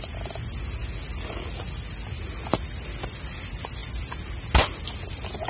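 Insects buzzing in a steady, high drone. Two sharp clicks come through it, one about two and a half seconds in and a louder one about four and a half seconds in.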